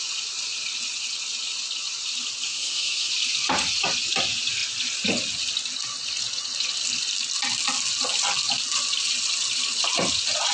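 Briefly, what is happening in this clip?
Hot oil sizzling steadily as potato strips deep-fry, with scattered clinks and knocks of a skimmer and pans.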